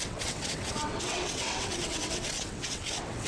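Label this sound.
brush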